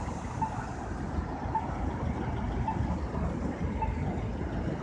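Steady street traffic noise from passing cars. A crosswalk signal beeps briefly about once a second.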